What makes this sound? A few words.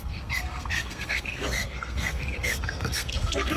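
dog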